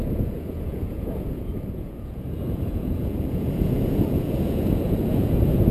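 Wind noise from the airflow over a paraglider pilot's camera microphone in flight: a steady low rumble that eases a little about two seconds in and builds again towards the end.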